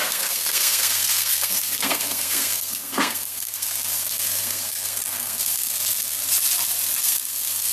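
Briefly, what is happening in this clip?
Bean sprouts, cabbage, carrot and ham sizzling in a hot frying pan while being stirred and tossed with wooden cooking chopsticks: a steady sizzle.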